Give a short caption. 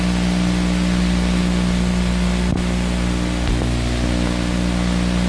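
Steady low hum over constant hiss.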